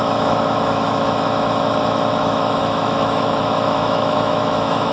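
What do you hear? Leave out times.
A Champion 4000-watt portable generator's engine running steadily with an even low pulsing, powering a Ridgid air compressor plugged into it.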